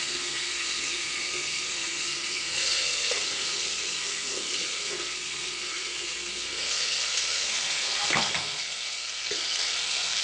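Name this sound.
frying chicken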